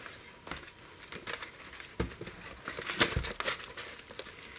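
A pop-up book page being turned: stiff paper pop-ups rustling and crinkling as they fold and unfold. There are scattered sharp taps and louder rustles about two and three seconds in.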